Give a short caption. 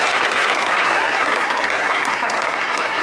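Audience applauding: a few scattered claps.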